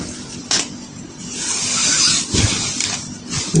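Printed bed-sheet fabric rustling and sliding as it is handled and laid out for measuring, with a knock just after the start and a sharp click a little before a second in.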